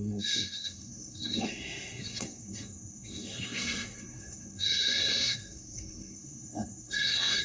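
Sheep and goats of a grazing flock bleating at a distance, about six short, high, quavering calls, the longest about five seconds in. A single sharp click comes about two and a half seconds in.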